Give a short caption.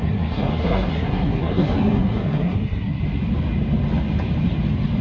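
Shinkansen bullet train running at speed, heard from inside the passenger car: a steady low rumble of the running gear with a fainter hiss above it.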